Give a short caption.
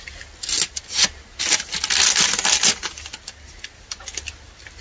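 Thin clear plastic bags crinkling and rustling as bundles of incense sticks are slid in and handled, in several stretches.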